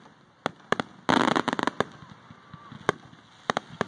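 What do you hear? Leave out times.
Aerial fireworks shells going off in quick succession. A string of sharp cracks is broken by four heavier, longer bursts spread through the display, with stretches of rising hiss and crackle between them.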